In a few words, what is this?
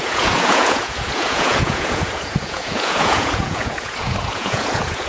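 wind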